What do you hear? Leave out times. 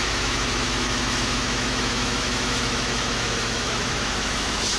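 A 2009 Cadillac DTS's 4.6 L V8 idling steadily.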